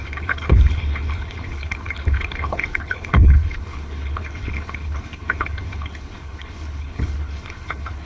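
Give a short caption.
Kayak on the water, heard from a camera on its bow: water splashing and lapping against the hull over a constant low rumble.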